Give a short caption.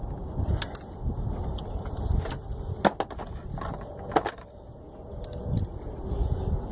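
Metal hand tools and parts clinking as they are handled, with scattered sharp clicks.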